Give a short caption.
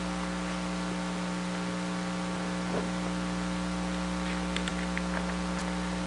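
Steady electrical mains hum, a stack of constant tones, with a few faint soft rustles of paper pages being handled.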